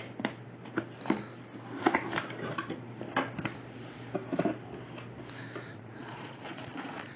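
A cardboard box being opened and its packing handled: a series of sharp taps and knocks from the cardboard flaps and contents, with rustling of plastic bags and bubble wrap in the second half.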